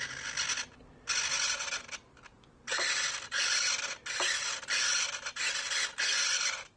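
Small hobby servos whirring through their gears as a servo tester sweeps the model's elevator pushrods back and forth. The whirring comes in about nine short bursts, each under a second long, with brief pauses between them.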